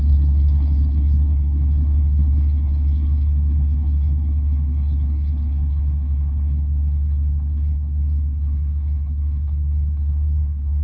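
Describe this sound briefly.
Steady low drone of a vehicle engine running at a constant speed, holding one pitch throughout.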